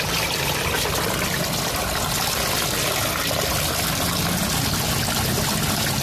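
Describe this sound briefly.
Water draining from a water tank's opened drain pipe, pouring in a steady stream and splashing onto a wet concrete floor.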